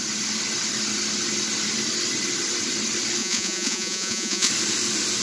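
Bathroom sink tap running steadily, water pouring into the basin.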